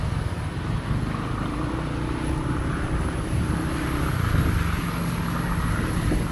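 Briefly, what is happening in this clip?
Vehicle engine running steadily under way.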